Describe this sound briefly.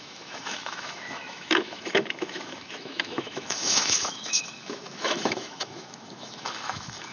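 Ratchet wrench clicking in short runs on a car battery's positive terminal bolt, with scattered metal clicks and clinks of the tool and terminal.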